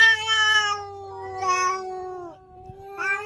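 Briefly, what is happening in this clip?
Cats meowing.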